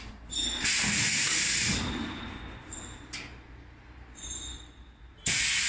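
Compressed air hissing out in sharp blasts, three times: about half a second in, past the middle and near the end, each one cutting in suddenly and fading over a second or so.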